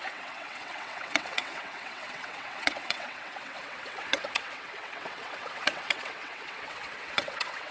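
Homemade hydraulic ram pump working in shallow stream water: its valves knock sharply in pairs, a pair about every one and a half seconds, as the pump cycles over a steady rush of running water.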